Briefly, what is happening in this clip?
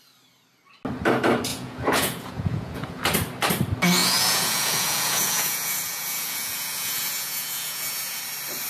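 Maktec handheld circular saw cutting across the ends of a row of wooden slats: a few knocks.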